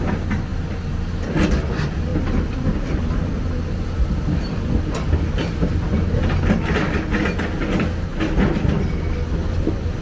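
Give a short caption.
Hyundai crawler excavator's diesel engine running steadily under working load as it digs into soil and rock, with clusters of metallic clanks and knocks from the steel bucket and stones at intervals.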